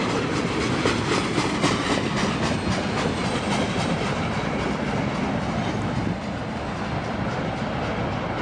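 Freight train's tank cars and boxcars rolling past, steel wheels clicking on the rail with a steady rumble. The clicking is strongest in the first few seconds and the sound drops a little after about six and a half seconds as the cars draw away.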